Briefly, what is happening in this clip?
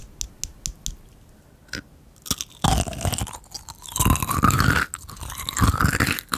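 Close-miked chewing of mint kohakutou, Japanese crystallised jelly candy.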